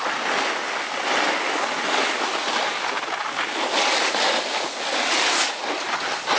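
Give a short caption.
A snowboard sliding and carving down a groomed piste.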